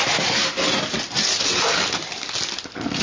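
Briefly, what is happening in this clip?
Packing tape being peeled off a styrofoam box and crumpled up.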